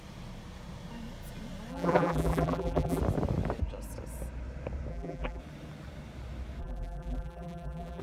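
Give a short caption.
Inside a moving car's cabin: a steady low rumble of engine and tyres on the road.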